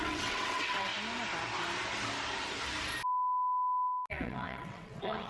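A single steady high beep lasting about a second, a censor bleep that mutes all other sound, coming a little past the middle and ending with a sharp click. Before it, a busy background of voices and noise.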